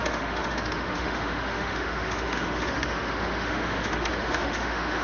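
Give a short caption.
Model train rolling past on its track: a steady, unbroken rumble of the cars' wheels on the rails, with a constant low hum underneath.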